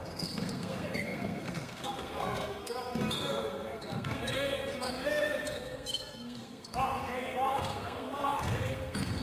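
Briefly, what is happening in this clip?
Basketball game sounds in a reverberant gym: voices of spectators and players calling out over a basketball being dribbled on the hardwood court.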